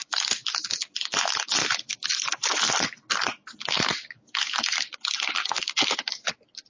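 Foil Topps Stadium Club Chrome baseball card pack being torn open and crinkled by hand, in crackling, rustling bursts for about seven seconds. A single sharp click comes near the end.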